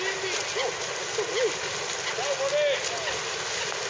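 Outdoor ambience of a lake swimming race: a steady hiss of wind and splashing water, with several short faint calls rising and falling over it.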